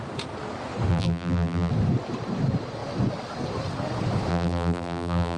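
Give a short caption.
Fast-flowing floodwater rushing and churning as it pours over a road embankment: a loud, steady roar of water.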